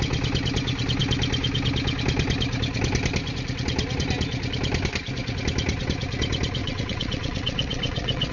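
A fishing boat's engine running steadily with a fast, even chug.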